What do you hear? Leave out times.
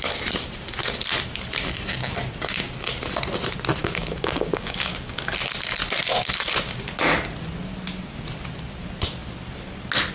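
Plastic candy wrappers crinkling and being torn open by hand: clusters of sharp crackles and rustles with quieter gaps between them.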